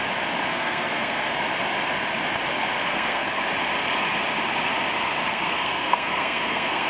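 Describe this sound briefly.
River whitewater rapids rushing steadily and loudly.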